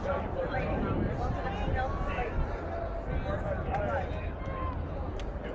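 Indistinct chatter of several voices talking at once, over a low steady rumble.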